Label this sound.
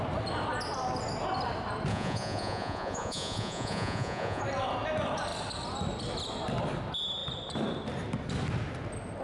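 basketball game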